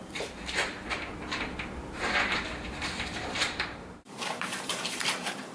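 Light handling noises of small hard objects worked in the hands: irregular clicks, taps and short scrapes. The sound breaks off abruptly about three and a half seconds in, then the clicking and handling resume.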